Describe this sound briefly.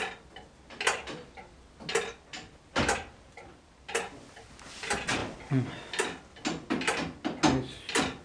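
The electric winding motor of a church turret clock hums steadily.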